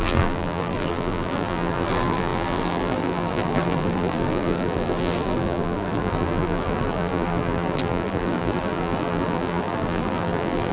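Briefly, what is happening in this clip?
Steady rushing of a shallow river riffle, water running over rocks.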